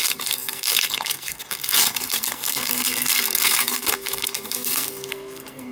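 Plastic foil wrapper of a football trading-card pack being torn open and crumpled by hand: a dense run of sharp crackles and rustles that thins out in the last couple of seconds.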